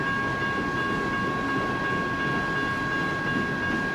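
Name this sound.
freight train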